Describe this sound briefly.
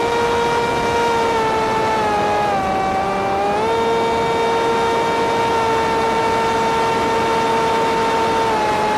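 Electric motor and propeller of a ZOHD Dart XL RC plane in flight, heard from the aircraft itself: a steady whine whose pitch drops and rises several times as the throttle changes, over a steady hiss.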